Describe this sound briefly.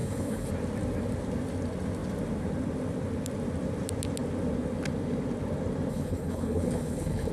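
Steady low drone of a large passenger ferry's engines as the ship passes across calm water.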